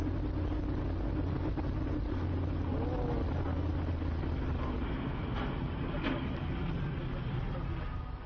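Steady low rumble of a moving road vehicle's engine and road noise, picked up by a dash cam. It eases off a little near the end.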